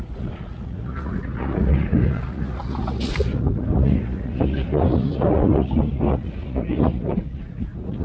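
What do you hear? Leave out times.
Footsteps and rustling of someone walking through dry brush and sagebrush, in irregular surges of low crunching and brushing noise with scattered short sharp ticks of snapping twigs.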